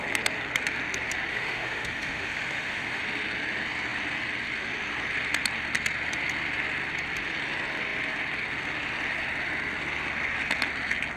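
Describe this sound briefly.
HO scale model train running along the track.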